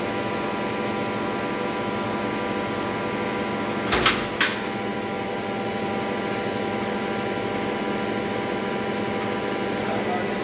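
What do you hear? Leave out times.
Steady machinery hum with many even tones from the running generator plant.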